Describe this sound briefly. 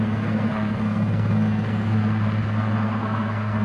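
Super Puma-family military helicopter taking off: turbines and rotor making a loud, steady low drone as it lifts from the pad and climbs away.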